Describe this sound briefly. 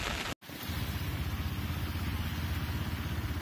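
Steady cyclone wind and rain, with heavy low wind rumble on the microphone.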